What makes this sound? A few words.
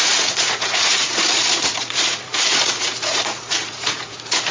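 newspaper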